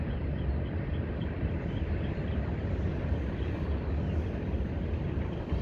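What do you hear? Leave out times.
Freight train cars rolling past on two parallel tracks: a steady rumble of wheels on rail.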